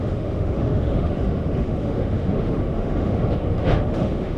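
Wind buffeting the microphone of a bike-mounted action camera while cycling, a steady low rumble, with a brief hiss about four seconds in.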